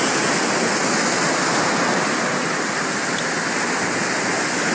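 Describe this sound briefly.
Surf breaking on a sandy beach in stormy weather.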